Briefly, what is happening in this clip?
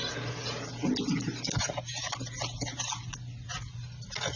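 A hedgehog in its cage.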